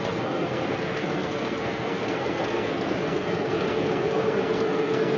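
Lionel O-scale model freight train running along three-rail track: a steady rolling rumble with a faint steady tone.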